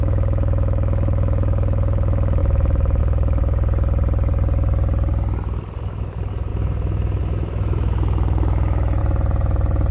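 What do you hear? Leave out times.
JBL 1200-watt subwoofer, driven by a class D amplifier, playing a 20 Hz test tone with its cone moving hard.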